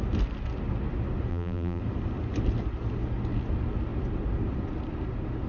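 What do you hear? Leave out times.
Car driving on city streets, heard from inside: a steady low road and engine rumble, with a low hum that swells and fades as the car speeds up and slows, and a few faint knocks.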